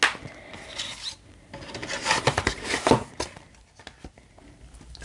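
A cardboard slipcover being slid over a plastic Blu-ray case. There is a sharp click about a quarter second in, then a scraping rub of card on plastic lasting about a second and a half, then lighter handling noise.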